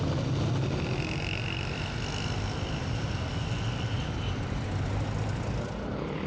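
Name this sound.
engine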